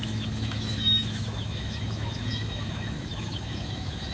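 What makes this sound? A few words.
chicken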